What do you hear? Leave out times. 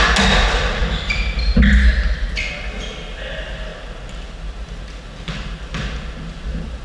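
Squash rally: the rubber ball smacks off rackets and the court walls in sharp hits, with shoes squeaking on the wooden floor.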